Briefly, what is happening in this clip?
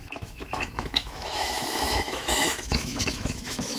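Close-miked eating of spicy Buldak cup noodles: slurping the noodles and wet chewing, with several louder spells of slurping and mouth sounds.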